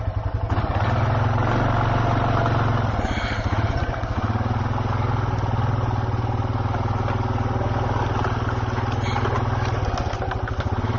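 Honda ATV engine running at a steady throttle while the quad is ridden along, with faint clattering; it picks up a little about half a second in.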